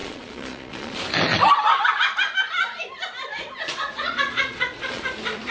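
A woman laughing in a long, quick run of high-pitched laughter that starts about one and a half seconds in, with wrapping paper rustling as she unwraps a gift.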